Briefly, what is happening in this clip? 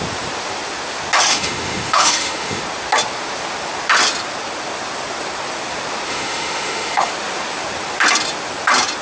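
Hammer knocking on a block of wood to drive a grease seal into the S-cam bushing bore of a truck air brake, a little at a time. Sharp knocks in bursts: a quick run of about nine.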